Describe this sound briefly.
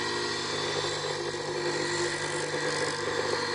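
Bench grinder running steadily with a constant whine, its wheel grinding the edges of small 6 mm MDF pieces held against it to round and true them.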